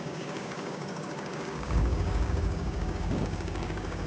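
Robinson helicopter running on the ground with its main rotor turning, a steady engine and rotor sound. About two seconds in, a loud deep rumble swells in and stays.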